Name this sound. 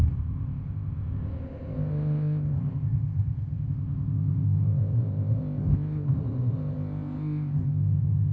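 motorcycle engine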